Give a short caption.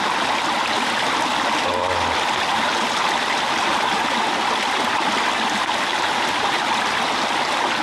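Steady rush of a small stream's running water.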